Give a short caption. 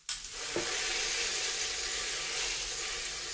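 Wagyu beef burger patties sizzling on a hot grill plate. The sizzle swells in waves as the patties are pressed flat with a spatula, and there are a few sharp clicks.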